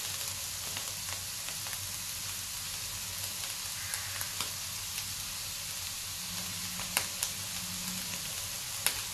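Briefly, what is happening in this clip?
Grated beetroot and cherry tomatoes sizzling steadily in a hot frying pan as they are sautéed for beetroot tibs.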